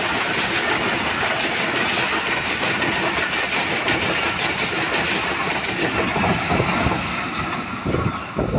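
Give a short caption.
Pakistan Railways diesel-hauled passenger train passing close by at speed: a loud rush of wheels on rail with rapid clatter from the coaches' wheels.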